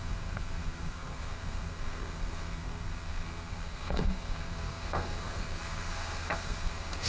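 Steady low rumble of wind on the microphone, with a few light knocks and clicks in the second half.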